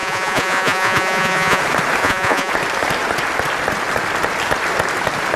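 Large theatre audience applauding. From about two seconds in, the clapping falls into a regular beat in unison, about three claps a second.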